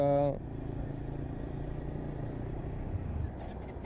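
TVS Apache RTR 160 4V's single-cylinder engine running steadily under way, with road noise, picked up by a microphone inside the rider's helmet.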